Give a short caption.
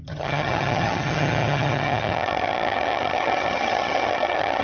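Homemade wood lathe: soft wooden rubbing and a run of light, even ticks.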